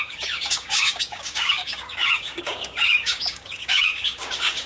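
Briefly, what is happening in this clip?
Flock of Australian parrots chattering and squawking without pause: a dense stream of short, high chirps.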